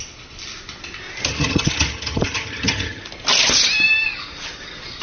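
Recorded kitten meowing played from a laptop speaker, with one meow about three and a half seconds in just after a short noisy burst. Before it come a few sharp knocks, the loudest about two seconds in.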